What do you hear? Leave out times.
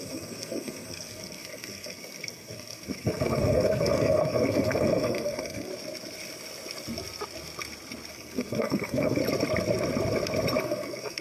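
Scuba diver breathing through a regulator underwater.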